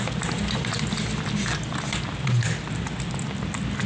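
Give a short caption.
Several kittens lapping milk from a plastic plate: faint, quick, irregular wet clicks of their tongues.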